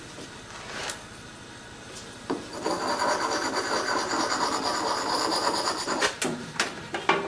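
A hatchet being sharpened by hand: rough metal-on-metal scraping in a steady run of strokes through the middle. A few sharp clicks and knocks follow near the end, the loudest just before it ends.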